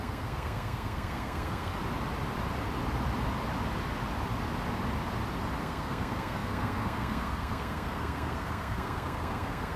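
Steady outdoor background noise with a low rumble throughout and no distinct events.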